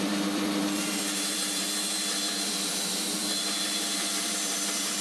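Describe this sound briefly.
12-inch band saw (Lumberjack BS305) running and cutting plywood as the board is turned on a circle-cutting jig, a steady motor hum under the sawing.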